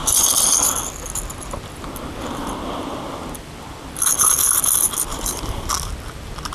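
Two short bursts of rattling and crunching, one just after the start and one about three and a half seconds in: a small bass being handled and unhooked from a hard-bodied crankbait, its hooks jangling.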